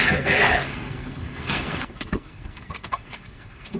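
A few faint clicks and a short scrape from an old-work electrical box being tightened into a drywall hole, its clamping tabs turned to grip behind the wall.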